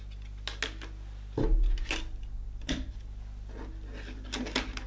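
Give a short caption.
Plastic CD jewel case being handled: a series of sharp clicks and taps as the disc is pressed into the tray and the case is shut and set on a wooden table.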